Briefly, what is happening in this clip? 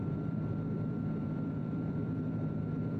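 Steady cabin noise of an Airbus A330-300 in flight, heard inside the cabin: the jet engines' low, even drone with a thin steady high whine above it.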